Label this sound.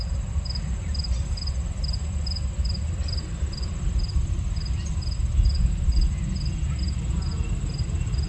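insect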